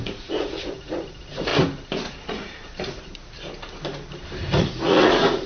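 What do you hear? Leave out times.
Handling noise as a rifle sling is fitted to an air rifle's barrel: the strap rubbing and scraping, with a few sharp knocks and clicks of its fittings and the rifle against the tabletop.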